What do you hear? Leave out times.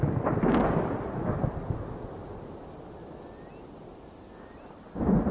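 Thunder.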